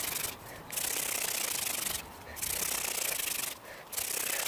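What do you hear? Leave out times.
Elder hand-drill spindle spun between the palms, its tip grinding into a clematis baseboard with a dry rasping friction. Long runs of spinning are broken by short pauses as the hands go back up the spindle.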